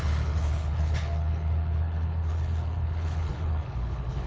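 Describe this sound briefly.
Scania N94UD double-decker bus's diesel engine, heard inside the cabin from the rearmost seats.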